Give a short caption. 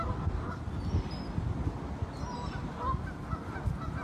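A flock of Canada geese honking, many birds calling over one another.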